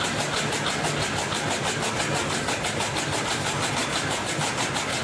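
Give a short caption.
Powered chaff cutter running as green fodder is fed into it by hand. Its flywheel blades chop in a fast, even rhythm over a steady machine hum.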